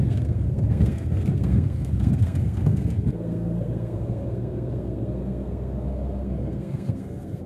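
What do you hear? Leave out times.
Car being driven, heard from inside the cabin.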